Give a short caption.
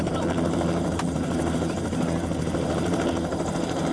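Two-bladed light turbine helicopter running steadily at low altitude, a constant deep rotor and turbine drone.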